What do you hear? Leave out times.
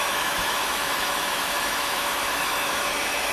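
Electric hot air gun running steadily, a rush of blown air with a faint steady whine, aimed at a lead-acid battery's plastic case to warm it before hot-gluing a repair.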